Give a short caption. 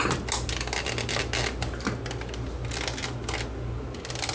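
Plastic clock case handled and turned over in the hands, giving a run of small clicks and taps.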